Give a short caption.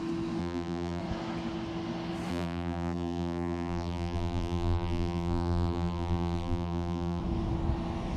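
A steady motor hum holding one pitch throughout.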